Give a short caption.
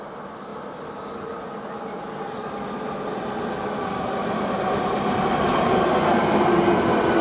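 Škoda RegioPanter electric multiple unit pulling away.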